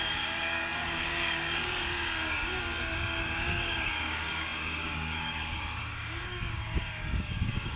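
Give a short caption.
Electric RC helicopter, a FlyWing Bell 206 V2 power frame under a 3D-printed Cobra-style fuselage, in flight. The brushless motor and drivetrain give a steady high whine over the main rotor's buzz, and the pitch wavers slightly as it manoeuvres.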